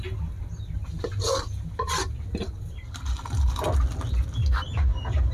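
Cookware clatter: a metal spatula knocking and scraping against an iron karai as potato curry is scraped and poured out of it into a steel bowl. There are a few sharp clanks early on, then a stretch of scraping and sliding noise from about halfway through.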